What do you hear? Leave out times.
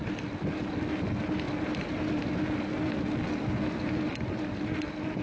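Wind rushing over the microphone on a moving bicycle, with road noise, a steady hum and frequent small clicks and rattles from riding over the pavement.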